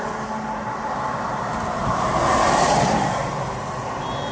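A car passing close by on the highway, its tyre and engine noise swelling to a peak about three seconds in and then fading as it drives away.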